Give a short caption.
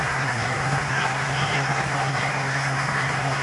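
Toyota 4A-F carburetted 16-valve four-cylinder engine idling steadily, with no change in speed.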